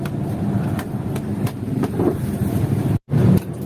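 Long-handled metal spatula clanking and scraping against a large steel wok of rice: irregular sharp strikes about every half second, over a steady low rumble of street noise.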